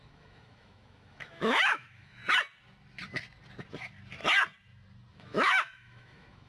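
A puppy barking in play: four short, high barks spread over a few seconds, with a few fainter yips between them, starting about a second in.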